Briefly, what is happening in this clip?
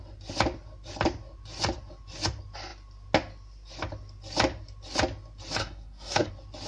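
Kitchen knife chopping cucumber on a plastic cutting board.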